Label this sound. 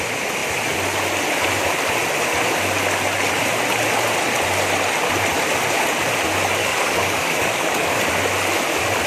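stream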